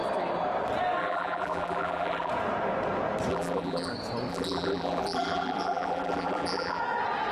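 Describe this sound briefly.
Basketball being dribbled on a hardwood gym floor, repeated bounces ringing in a large, echoing gym, over steady voices from players and spectators.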